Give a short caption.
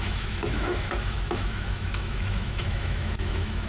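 A perforated spoon stirring and scraping thick onion-tomato masala around a nonstick kadai, with irregular scrapes and clacks against the pan. Under it runs a soft sizzle as the ground spices fry into the base on low heat.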